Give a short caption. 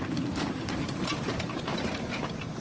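Half-scale Tom Thumb replica steam locomotive running on narrow-gauge track.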